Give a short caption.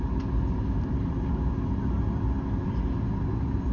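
Steady cabin noise of a Boeing 737 MAX 8 on approach: a low rumble and rush from its CFM LEAP-1B engines and the airflow, with a constant hum of engine tones.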